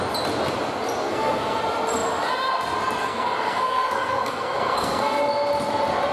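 Basketball game sounds echoing in a large sports hall: a ball bouncing on the hardwood court, short squeaks from sneakers, and players' voices.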